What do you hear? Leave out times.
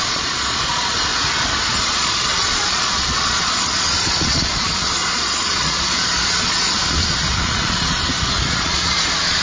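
Steam hissing steadily and loudly from a 1956 Fablok-built PKP class TKp (Śląsk) 0-8-0T tank locomotive in steam.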